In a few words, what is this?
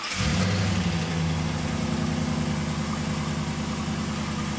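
car engine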